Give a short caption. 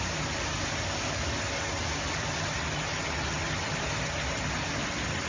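Formcook Teflon-belt cooking line with gas oven and steam tunnel running: a steady, loud machinery rush with a low hum and a few faint steady tones.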